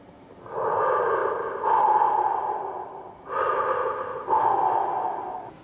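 MIG welding arc burning on sheet steel, in two runs of about three and two seconds with a short stop about three and a half seconds in.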